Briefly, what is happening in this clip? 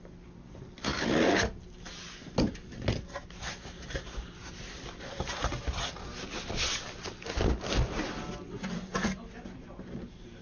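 Cardboard scraping and rubbing, with a few sharp knocks, as a case of trading-card hobby boxes is opened and the boxes are pulled out by hand.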